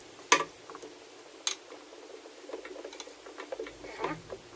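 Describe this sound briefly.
Hand tools clinking on the metal of an outboard powerhead: scattered sharp, irregular clicks and ticks as a wrench works the carburetor fastenings.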